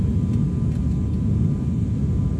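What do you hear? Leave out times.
Steady engine and airflow drone of a passenger aircraft heard inside the cabin.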